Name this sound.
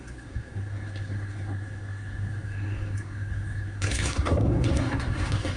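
food preparation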